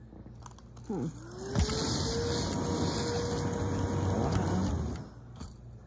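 A motor starts abruptly with a whine that rises in pitch and then holds steady over a loud rushing noise, running for about three seconds before dying away.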